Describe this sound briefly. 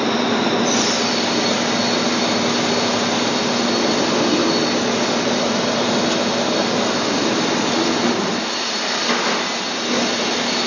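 Steady loud machinery noise, an even rushing with a constant low hum.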